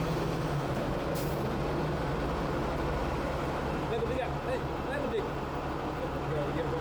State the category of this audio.
Soundscapes > Urban